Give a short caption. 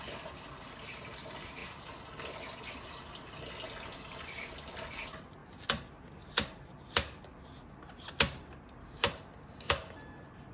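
A kitchen knife chopping mustard greens on a wooden chopping board in irregular strokes.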